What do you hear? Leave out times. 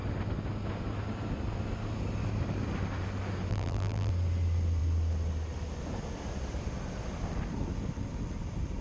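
Yamaha Fazer motorcycle engine pulling away and accelerating through the gears, its pitch rising in several steps.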